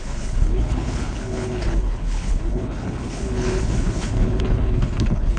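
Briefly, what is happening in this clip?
Car driving slowly, heard from inside the cabin: a steady low engine and road rumble, with a faint engine note that rises and falls a few times.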